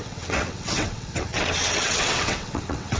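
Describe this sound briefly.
Roofing work on asphalt shingle roofs: many irregular knocks and taps.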